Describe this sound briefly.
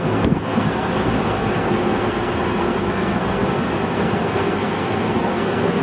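A Toyota MR2 with a swapped-in V6 engine cruising at steady speed, its engine droning evenly.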